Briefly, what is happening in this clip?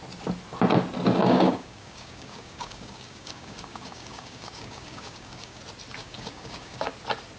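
Handling of a metal bypass oil filter housing as its cap is loosened with a spanner tool and the parts are set down: scattered clicks and knocks of metal on plastic.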